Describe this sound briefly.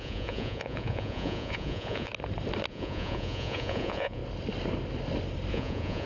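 Small motorboat under way.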